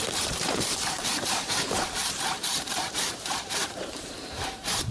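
Hand saw cutting through a wooden branch, with steady back-and-forth strokes about two a second.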